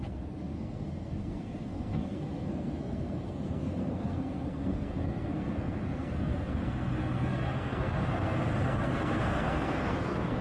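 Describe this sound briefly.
Vintage trams and a small truck running along a street with tram tracks: a steady traffic rumble that swells as the vehicles draw near.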